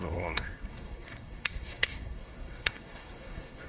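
Flint struck against the back of a closed Opinel No. 8 carbon-steel knife blade: four sharp, separate clicks over a couple of seconds, each strike throwing sparks.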